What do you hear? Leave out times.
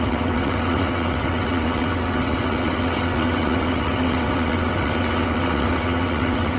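Underfloor DMF15HZ-G diesel generator engine of a 14-series Suhafu 14 passenger car, running at a constant speed with a steady hum. It is generating the train's service power for air conditioning and lighting.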